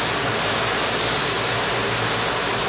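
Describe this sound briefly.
Lelo BBDD brush sanding machine running, its sanding brush spinning: a steady rushing noise over a low hum.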